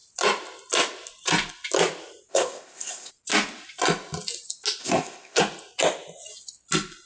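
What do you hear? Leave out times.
Thick glossy slime being squished and kneaded by hand, giving a string of short, irregular clicks and pops.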